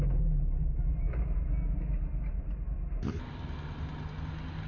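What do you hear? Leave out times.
A low rumble that fades.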